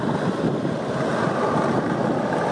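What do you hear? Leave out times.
Skateboard wheels rolling over asphalt, with wind on the microphone, making a steady noise while riding downhill.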